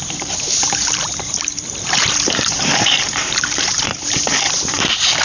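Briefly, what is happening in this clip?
Shallow muddy paddy water splashing and sloshing in irregular bursts as people wade through it and grope in the mud with their hands.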